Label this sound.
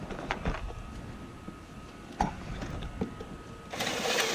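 cordless drill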